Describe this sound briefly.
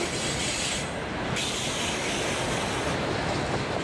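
Freight train of tank cars rolling past at speed: a steady rumble and clatter of wheels over the rails.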